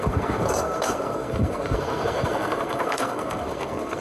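Embroidery machine running steadily as it stitches a free-motion design. A few sharp clicks and soft knocks come from tools and a plastic quilting ruler being handled on the table, the clearest about a second in and again past three seconds.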